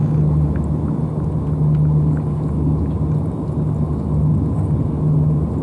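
Steady low hum of an idling engine, swelling and easing slightly, with a few faint soft clicks of a cat chewing wet food.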